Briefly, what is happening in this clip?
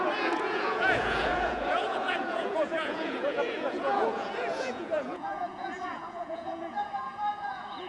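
Several men's voices shouting and talking over one another on a football pitch, picked up by pitchside microphones.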